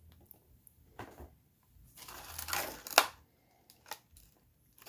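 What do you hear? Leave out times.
Cardboard packaging being handled.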